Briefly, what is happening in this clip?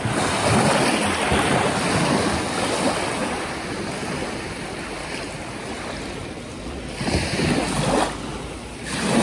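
Small sea waves breaking and washing up a sandy beach.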